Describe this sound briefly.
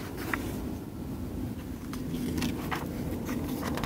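Glossy paper pages of a hardcover photobook being turned by hand.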